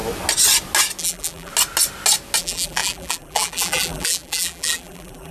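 A utensil scraping and clinking against a metal camp-cookset pan as taco-rice meat is scooped out onto a plate: a quick, irregular run of a dozen or so clinks and scrapes that stops about four and a half seconds in.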